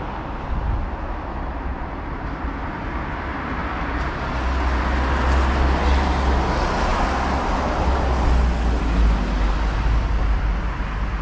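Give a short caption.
City street traffic: motor vehicles running past with a low engine rumble and tyre hiss that swell and fade.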